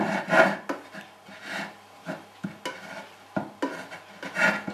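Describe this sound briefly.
Upturned stainless steel mixing bowl knocking and clanking against a floured wooden board as it is worked loose from risen dough.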